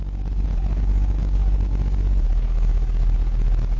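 Deep, steady subwoofer bass from a truck's competition car audio system of twenty-four 12-inch Rockford Fosgate T2 subwoofers, played at very high volume to flex the cones. It gets a little louder about a second in.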